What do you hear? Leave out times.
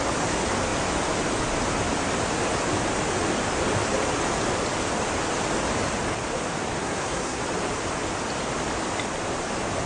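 A rocky mountain stream rushing over stones and shallow riffles: a steady, unbroken rush of water.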